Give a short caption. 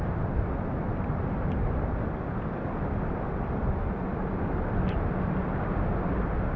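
Steady wind rumbling on the microphone over the open water, with three faint ticks.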